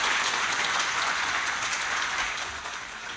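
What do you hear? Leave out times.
Audience applauding.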